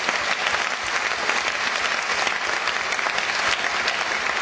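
Audience applauding, a steady dense clatter of clapping hands.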